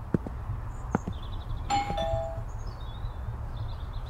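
Two-note doorbell chime, a ding-dong falling in pitch, about two seconds in, ringing briefly. A couple of soft taps come before it.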